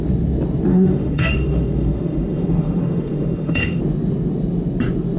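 Metal fork clinking against a plate as food is picked up, about three sharp clinks spread across a few seconds with fainter taps between, over a low steady hum.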